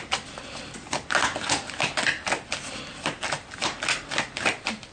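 Tarot deck being shuffled by hand: cards tapping and slapping together in irregular short clicks, about two a second.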